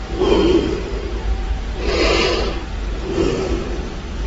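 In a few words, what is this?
breathing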